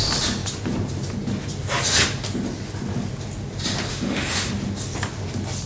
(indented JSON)
{
  "title": "Tallinn, Pikk, gallery",
  "date": "2011-04-17 20:50:00",
  "description": "concert at artspace, squeaking wooden floor, people coming in",
  "latitude": "59.44",
  "longitude": "24.75",
  "altitude": "29",
  "timezone": "Europe/Tallinn"
}